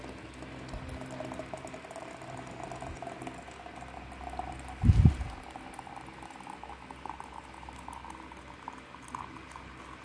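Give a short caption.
Hot water being poured from a stainless steel kettle into a glass jug, a steady splashing stream whose pitch rises as the jug fills.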